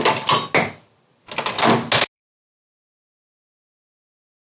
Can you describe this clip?
Manija puerta
casa, acero, puerta